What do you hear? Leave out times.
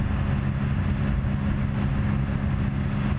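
Engine running steadily.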